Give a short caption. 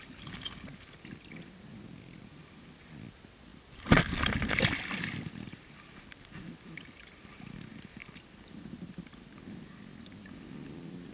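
Water splashing and sloshing as a hooked northern pike is handled and lifted from the water beside a float tube, with clicks and rustles of handling.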